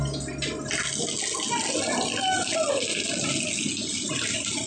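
Steady rain falling and splashing on a wet concrete yard, with a faint voice briefly around the middle.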